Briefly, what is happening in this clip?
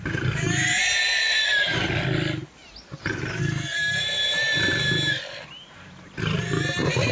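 Warthog squealing in distress, being eaten alive by lionesses.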